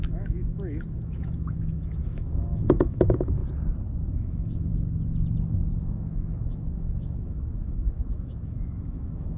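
A kayak drifting on calm water: faint drips and light ticks over a low steady rumble, with a short voice-like sound about three seconds in.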